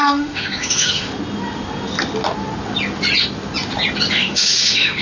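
Small birds chirping and twittering in quick irregular bursts, busiest near the end, with one sharp click about two and a half seconds in.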